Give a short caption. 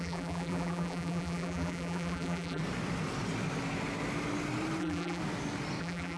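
Heavy-truck engine sound running.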